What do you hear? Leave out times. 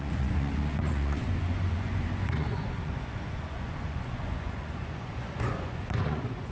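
A basketball thumping again and again during shooting practice, hitting the hoop and bouncing on a hard outdoor court.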